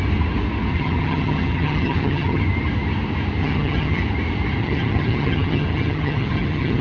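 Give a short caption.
Freight train rolling past, a steady rumble of wheels on rail that does not let up.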